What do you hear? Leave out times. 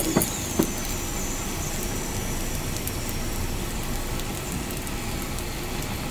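Mochi rice cakes sizzling as they fry in a nonstick pan on a gas stove, with scattered light knocks of the pan.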